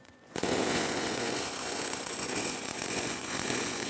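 Electric arc welding on steel: the arc strikes about half a second in and then crackles steadily as a short weld is run on a brace.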